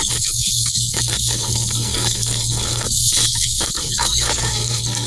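Hot oiled nonstick pan hissing steadily just off the heat, while a spatula scrapes the last onion and tomato pieces out of it with light scraping clicks. A low steady hum runs underneath.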